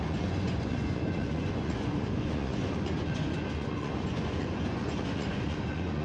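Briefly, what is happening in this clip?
Canadian Pacific freight train of covered hopper cars rolling past at close range: a steady, loud rumble and clatter of steel wheels on the rails.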